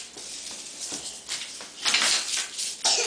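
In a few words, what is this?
packing peanuts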